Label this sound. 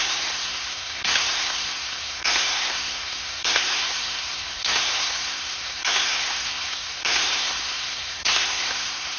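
sound effect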